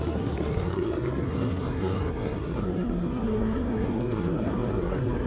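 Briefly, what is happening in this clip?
Suzuki SV650's V-twin engine running under way at a steady cruise.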